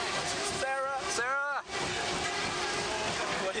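Goliath steel hyper coaster train running along the track at speed, a steady rush of wheel rumble and wind on the microphone. A rider's voice calls out twice about a second in.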